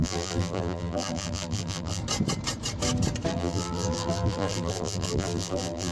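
Hand wire brush scrubbing the steel blade of a shovel in fast back-and-forth strokes, several a second, cleaning off rust before the repair.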